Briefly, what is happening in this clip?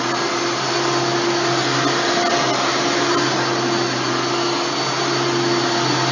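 Hoover Dirt Finder Legacy upright vacuum running steadily on carpet: a constant motor hum and rush of air with a thin high whine on top.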